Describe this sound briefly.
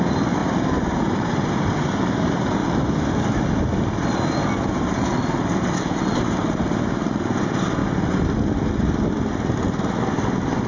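Small petrol engines of Shriners' miniature parade trucks running steadily as the little trucks drive past one after another.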